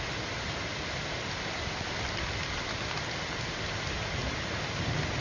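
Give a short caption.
Heavy rain falling steadily as a dense hiss.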